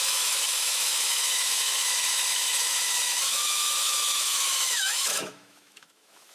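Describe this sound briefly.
Cordless drill driving a hex-head self-tapping sheet metal screw into a tractor cab's cross member.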